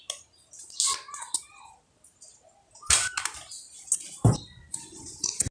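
A few irregular sharp clicks and short scrapes from hands handling things at a fridge, with a brief dead gap near the end.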